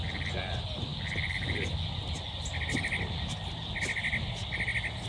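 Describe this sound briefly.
Birdsong in open pasture.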